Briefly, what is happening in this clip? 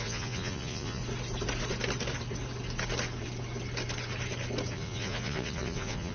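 Hand-scrubbing a soapy wet cloth diaper with bar soap: irregular strokes of wet fabric rubbing and squelching, over a steady low hum and water from the tap.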